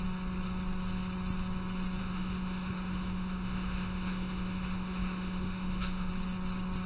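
Steady electrical mains hum, a low buzz with hiss on the microphone line, and one faint click about six seconds in.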